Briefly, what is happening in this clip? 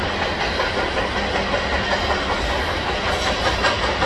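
Freight train of covered hopper cars rolling past: a steady rumble of steel wheels on the rails.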